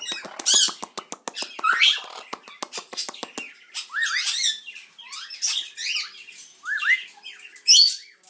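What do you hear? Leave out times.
Red-headed amazon parrot squawking loudly over and over in short, sharp calls that swoop up and down in pitch.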